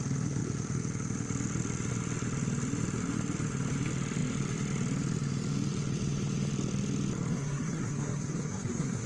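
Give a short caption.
Small boat's outboard motor running steadily.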